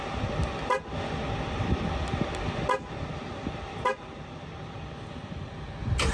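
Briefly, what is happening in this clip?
Three short horn chirps from a 2022 Dodge Durango R/T as it is remote-started from the key fob.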